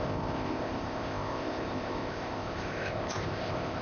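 Electric pet drying cage's fans blowing steadily, with the heater off and only the fans drawing power, about 100 W. A brief click a little over three seconds in.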